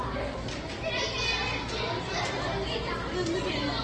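Overlapping chatter of a crowd of visitors, children's voices among them, talking and calling out with no single clear speaker, over a steady low hum.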